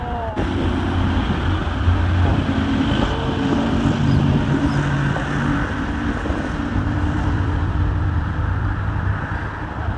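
A steady low rumble with a faint hum, from a running motor, under a hiss of wind on the microphone.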